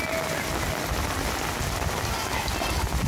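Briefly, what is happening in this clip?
Steady rain falling, an even hiss of drops.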